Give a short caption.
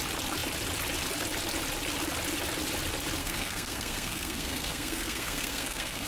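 Water fountain splashing and trickling steadily.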